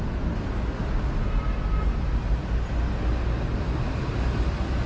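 Steady city street traffic noise: a continuous low rumble of passing cars under an even haze, with no single event standing out.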